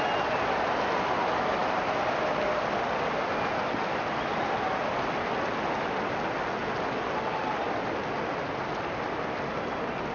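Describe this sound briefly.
Tennis rally on a clay court.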